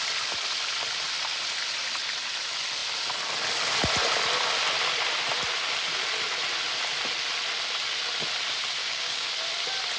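Whole parrotfish deep-frying in a pot of hot oil: a steady, loud sizzle with scattered crackles and pops, one sharper pop a little under four seconds in.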